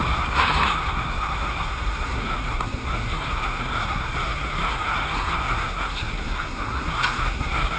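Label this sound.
water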